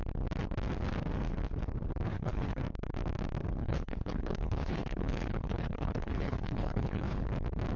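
Wind buffeting the microphone of a handlebar-mounted camera on a moving bicycle: a loud, steady, low rumble with road noise underneath.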